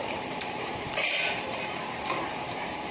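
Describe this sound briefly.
Eating by hand: scattered small clicks and mouth sounds.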